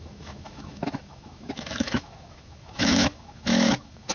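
Bag fabric and materials being handled: a few faint clicks, then two short crinkly rustles about three and four seconds in.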